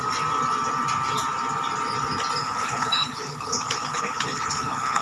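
Induction cooktop running under a saucepan of water, giving off a steady high-pitched whine over a soft fan-like hiss.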